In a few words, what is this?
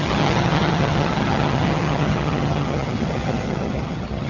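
ocean waves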